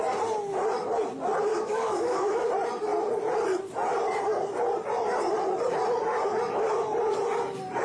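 A large pack of hunting hounds baying and howling together in one continuous chorus of many overlapping voices. It is the noisy excitement of a kennel full of hounds waiting to be fed.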